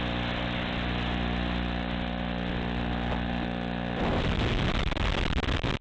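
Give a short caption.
FPV quadcopter's brushless motors whirring steadily, heard through the analog video link.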